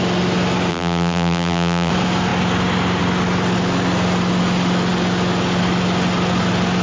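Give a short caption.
Cessna 150 Aerobat's four-cylinder Continental O-200 engine and propeller droning steadily under power, heard from inside the cockpit, with a strong low hum over a constant rushing noise.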